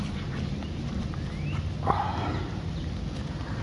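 Gloved fingers teasing apart a root-bound blackberry root mass: faint rustling and crackling of soil and fine roots, with one louder crackle about two seconds in.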